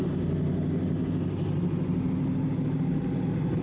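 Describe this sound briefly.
A New Edge Mustang GT's 4.6-litre two-valve V8 droning through its exhaust, heard from inside the cabin while driving. The exhaust still has the factory H-pipe with two of its catalytic converters in place.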